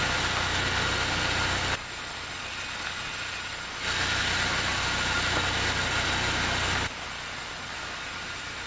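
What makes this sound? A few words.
band saw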